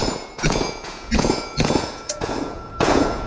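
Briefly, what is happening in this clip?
Staccato XL 2011 pistol firing a fast string at steel plates.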